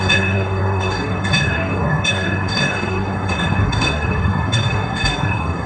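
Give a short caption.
A level crossing's classic mechanical warning bell ringing in rapid, even strokes while a train's running noise builds.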